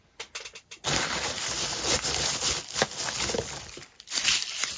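Packing peanuts rustling and shifting in a cardboard box as a hand digs through them and pulls out a bottle, with crinkling of its plastic wrap. The rustling starts about a second in and flares again near the end.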